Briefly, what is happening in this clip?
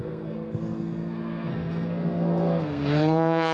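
Extra 330SC aerobatic plane's engine and three-blade propeller droning steadily through a manoeuvre.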